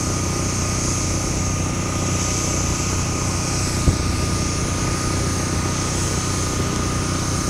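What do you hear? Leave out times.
Steady engine and cabin hum of a vehicle heard from inside.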